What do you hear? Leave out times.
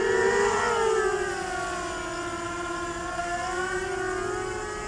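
Eachine EB185 racing quadcopter's brushless motors and propellers whining. The sound is fainter while the drone flies far off.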